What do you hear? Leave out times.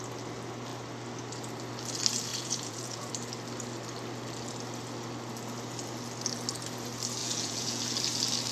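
Flour-coated eggplant slices sizzling in hot oil in a frying pan, a steady hiss with scattered crackles and occasional sharper pops. A steady low hum runs underneath.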